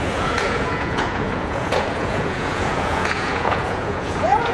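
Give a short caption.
Youth ice hockey game in an arena: players and spectators calling and shouting, with sticks and puck clacking on the ice and thudding against the boards.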